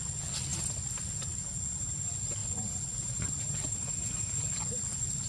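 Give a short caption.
Outdoor forest ambience: a steady low rumble under a constant thin high-pitched whine, with faint scattered ticks and rustles.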